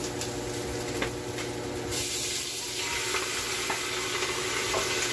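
Sliced beef dropped into hot oil with garlic and onion in a stainless steel pot: the frying sizzle jumps up loudly about two seconds in as the meat hits the oil, with a few clinks and scrapes of a plate and spoon against the pot.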